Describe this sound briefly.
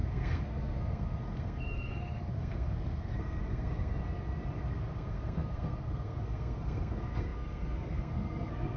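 CTA Brown Line 'L' train running on the elevated track, heard from inside the car: a steady low rumble with a faint high wavering whine, and a few clicks.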